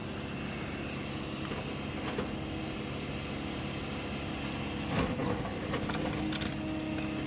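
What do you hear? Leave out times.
John Deere backhoe loader's diesel engine running steadily while the bucket scrapes at an old brick wall.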